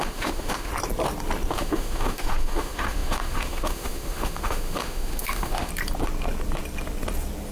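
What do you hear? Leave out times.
Close-miked eating of raw shrimp: a person biting and chewing, with a dense run of crisp crunches and wet mouth clicks.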